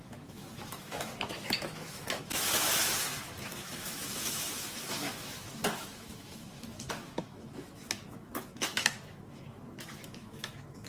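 Handling noise from small objects being moved by hand: a brief rustle about two and a half seconds in, then scattered light clicks and taps, with a cluster of sharper clicks in the middle.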